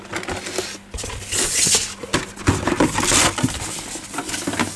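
Hands handling a mini football helmet in its clear plastic display case: plastic rustling and crinkling with a run of light clicks and knocks, loudest in two rustles about one and a half and three seconds in.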